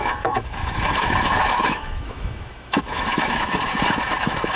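Steel garden rake scraping through gravel and soil in two long strokes, with a sharp click of metal on stone about three seconds in.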